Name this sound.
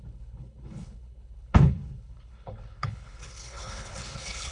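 tap water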